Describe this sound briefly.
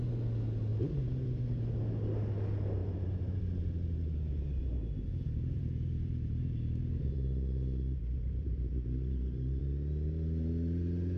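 Suzuki Hayabusa's inline-four engine heard from the rider's seat while riding in traffic.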